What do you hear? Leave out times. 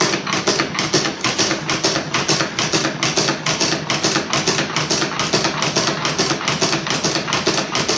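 Homemade twin solenoid engine running: a fast, even clacking as the solenoids fire and the pistons and linkage knock, over a steady hum.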